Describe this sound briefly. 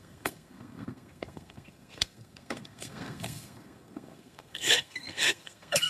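Stifled laughter.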